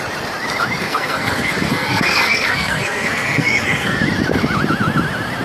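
Quanum Skull Crusher 1/10 brushless RC monster truck driving, its motor whine warbling quickly up and down as the throttle is worked, with a few sharp knocks from the truck bouncing over the ground.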